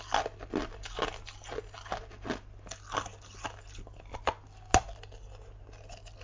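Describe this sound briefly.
Hard ice being bitten and chewed close to the microphone.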